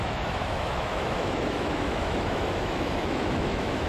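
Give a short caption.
Waterfalls and white-water rapids of the Iguaçu (Iguazu) Falls, a steady dense rushing of water.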